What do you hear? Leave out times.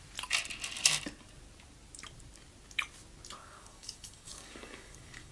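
Chewing and crunching candy-shelled dark chocolate M&M's.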